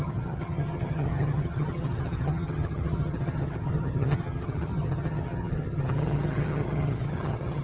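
Bajaj Dominar 400's single-cylinder engine running at low road speed under a steady rider's-eye haze of wind and road noise, its firing pulses even and unbroken.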